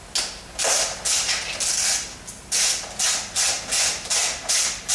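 Hand ratchet wrench clicking in short repeated strokes as the water pump housing nuts on a Mercury outboard gear case are run down, a few uneven strokes at first, then a steady run of about three a second from about halfway in.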